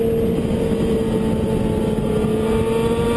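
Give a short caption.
Suzuki GSX-R600 sport bike's inline-four engine running at a steady cruise, its note rising and falling gently with the throttle, over heavy wind and road noise.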